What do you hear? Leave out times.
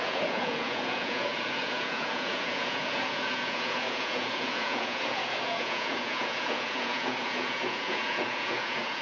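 Steady hiss of steam from a saddle-tank steam locomotive standing at the platform, with railway noise around it.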